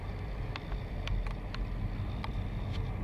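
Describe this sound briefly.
Car interior noise while driving slowly: a steady low rumble of engine and tyres, with scattered light clicks and rattles.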